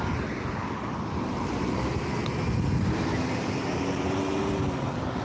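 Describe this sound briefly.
Road traffic: cars driving past with a steady roadway noise.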